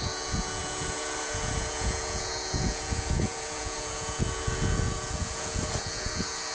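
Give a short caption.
Motor and rotor of a small model Apache helicopter running.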